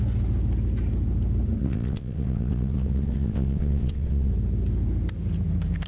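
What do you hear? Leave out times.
1993 Chevrolet Silverado's 305 cubic-inch V8 running steadily, heard from inside the cab.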